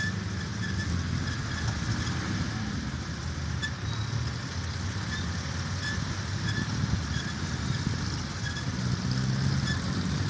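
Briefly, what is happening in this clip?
Motorcycle tricycle's engine running steadily under way, a continuous low drone mixed with road and traffic noise.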